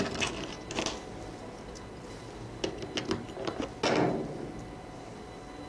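Small hand-held craft pieces being handled on a desk: scattered light clicks and taps, with one louder knock a little after four seconds in.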